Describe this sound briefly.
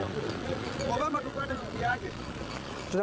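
Speech: a person talking over a steady low background rumble.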